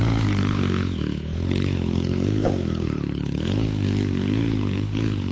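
Dirt bike engine revving on a steep dirt-trail climb, its pitch rising and falling over and over as the throttle is worked. There is one sharp knock about two and a half seconds in.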